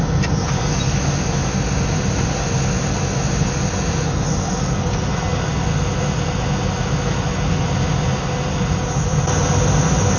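Hot air rework station blowing steadily while reflowing a small surface-mount chip: a low, even rush of air with a faint high whine over it.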